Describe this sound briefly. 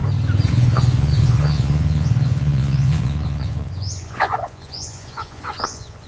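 Chickens clucking with small birds chirping around them.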